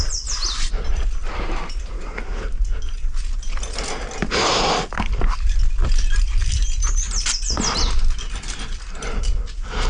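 A rock climber panting and breathing hard from exertion on a steep sandstone lead, with scuffs and knocks of hands and shoes on the rock. A loud rushing burst comes about four seconds in, and a quick run of high notes stepping downward is heard twice.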